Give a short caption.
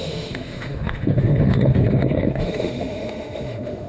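Scuba regulator exhaust bubbles from a diver breathing underwater.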